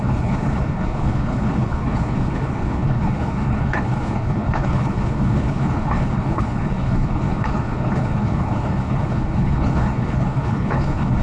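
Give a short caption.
A silicone spatula working scrambled eggs in a non-stick frying pan.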